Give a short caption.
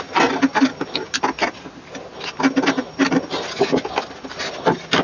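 Wooden parts of a toy plane handled and fitted together on a workbench: scattered clicks and knocks of wood on wood, with stretches of rubbing and scraping.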